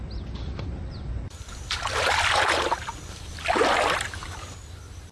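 Water sloshing and swashing twice, each surge lasting about a second, as a person wades chest-deep through pond water.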